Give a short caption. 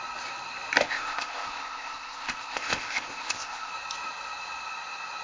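Knife and fork cutting cooked steak on a plate.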